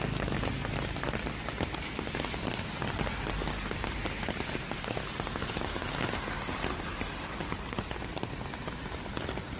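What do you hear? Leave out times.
Steady rain falling on surfaces: a dense hiss full of sharp, close drop hits.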